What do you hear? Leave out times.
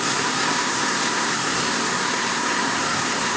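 A Lego V-twin vacuum engine running on a household vacuum cleaner's suction: a steady mechanical running sound with a constant whine.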